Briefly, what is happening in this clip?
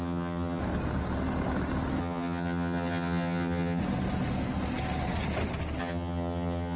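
Kubota SVL97-2 compact track loader's diesel engine running steadily as the machine tracks across the site moving dirt and debris with its bucket.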